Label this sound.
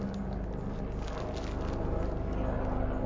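engine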